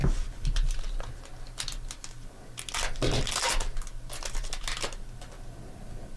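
Trading-card pack wrapper torn open and crinkled by hand: several short rips, the loudest about three seconds in.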